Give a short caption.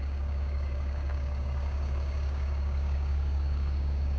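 Caterpillar C7 ACERT inline-six diesel engine idling steadily with a deep, even drone.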